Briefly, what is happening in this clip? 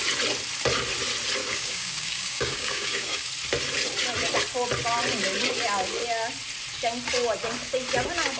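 Chopped garlic sizzling in hot oil in a metal wok, stirred with a metal ladle that scrapes and clinks against the pan.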